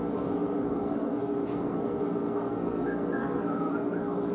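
Steady machine hum from a laundry machine running. A few faint, short chirping glides come in about three seconds in.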